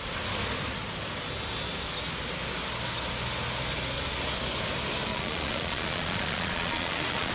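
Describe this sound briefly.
Traffic driving through floodwater on a road: a steady rush of water and tyre spray, with vehicle engines running underneath.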